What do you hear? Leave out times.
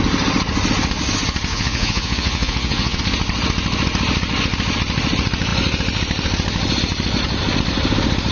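Homemade belt-driven circular saw ripping a teak log lengthwise, the blade cutting steadily through the wood over the constant running of the stationary diesel engine that drives it.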